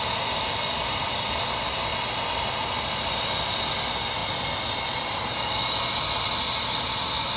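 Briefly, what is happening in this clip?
Finetech Fineplacer Core BGA rework station blowing its process gas while it runs a soldering temperature profile.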